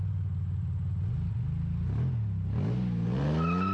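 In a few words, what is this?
car engine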